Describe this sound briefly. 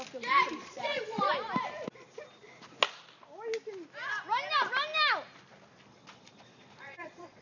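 Boys' voices shouting and calling out during a backyard wiffle ball game, coming and going in bursts, with a few sharp knocks in between.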